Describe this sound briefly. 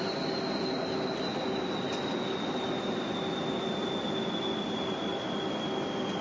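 SRN4 hovercraft's Proteus gas turbines running with the propellers turning.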